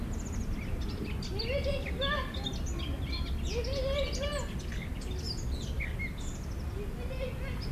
Dans les arbres du Jardin des Plantes, une fauvette chante, les enfants jouent à cache-cache.